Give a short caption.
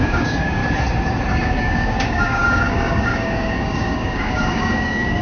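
Running noise inside a moving commuter train on the Takasaki Line: a steady rumble of wheels on rail, with a thin whine that slowly rises in pitch.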